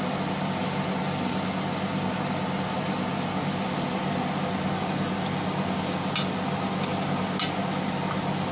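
Steady low hum of running machinery in a boat's engine room, with two short clicks near the end as a strap wrench is fitted around the oil filter.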